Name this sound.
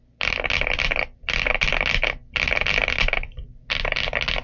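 mechanical keyboard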